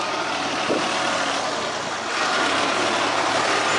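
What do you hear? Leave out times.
Yanmar crawler tractor's diesel engine running steadily as the tractor drives across the field.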